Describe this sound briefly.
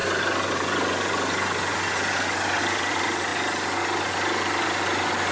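Borewell drilling rig's engine running steadily with a low hum, under a continuous rush of water and air spraying out of the newly drilled bore.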